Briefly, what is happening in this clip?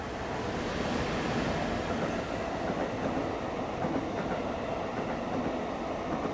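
Freight train passing: a JR Freight EF210 electric locomotive hauling new Sagami Railway 21000-series electric cars.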